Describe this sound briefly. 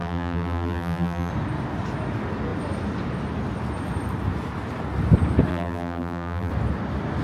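City street traffic.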